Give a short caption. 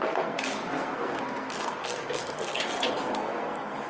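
Metal hand tools clinking and rattling in short irregular clicks, during work on a car battery's terminal connections, over a steady background hiss.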